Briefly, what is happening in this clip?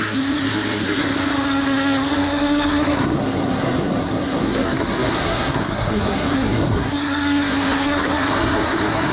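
Brushless motors and 5-inch propellers of an FPV quadcopter, heard from the onboard camera.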